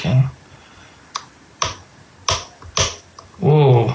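Pick lifting the serrated pins of a five-pin American Series 10 padlock under tension: four sharp metallic clicks about half a second apart, each a pin stack clicking on its serrations as it is set.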